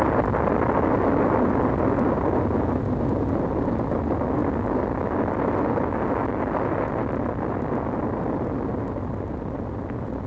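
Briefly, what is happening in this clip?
Long, low, continuous rumble of a nuclear test explosion, slowly fading away.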